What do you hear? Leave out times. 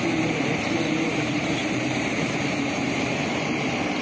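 New Holland combine harvester running close by as it cuts ripe rice: a loud, steady drone of engine and threshing machinery.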